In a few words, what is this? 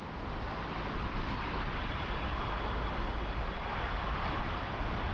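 roller skates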